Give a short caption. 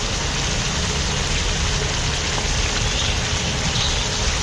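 Chicken and chili paste frying in a large wok, a steady sizzle with a low rumble underneath.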